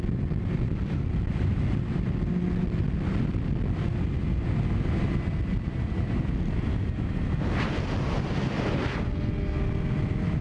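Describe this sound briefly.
Heavy wind rushing over a sport bike's microphone at highway speed, with the bike's engine running underneath, its tone rising slowly as it accelerates. A few short louder rushes of noise come through, about five in all.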